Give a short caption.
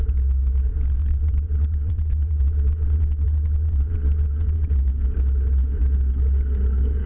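Steady low rumble of wind buffeting the camera's microphone, mixed with bicycle tyres rolling over a gravel road while coasting downhill.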